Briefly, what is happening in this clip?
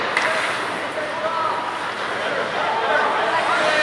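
Ice hockey arena during play: indistinct voices and shouts echoing in the rink.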